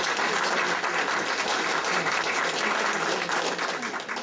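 A small group applauding, a dense patter of hand claps that dies away near the end.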